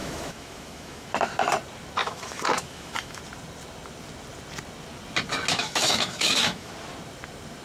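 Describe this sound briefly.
Eating utensils clinking and scraping against dishes in several short bursts.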